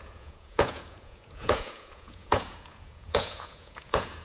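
Hatchet chopping into a wooden log: five sharp strikes at an even pace, a little under a second apart.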